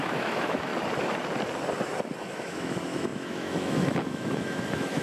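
Steady rushing noise of riding in traffic at speed, wind on the microphone mixed with vehicle engine noise; it dips a little midway and grows louder and hissier near the end.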